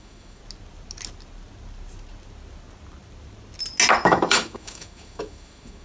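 Small metal parts and tools clinking together on a workbench: a short cluster of clinks about three and a half seconds in, one ringing briefly, then a single small click.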